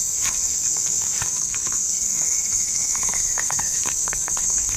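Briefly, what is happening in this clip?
Steady high-pitched drone of insects.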